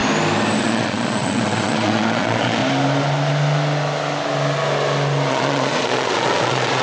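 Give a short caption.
John Deere farm-stock pulling tractor's diesel engine running hard while hauling a weight-transfer sled.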